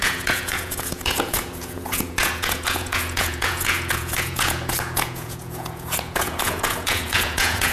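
A tarot deck being shuffled overhand, a quick irregular patter of soft card slaps, about three to five a second, easing off briefly near the end.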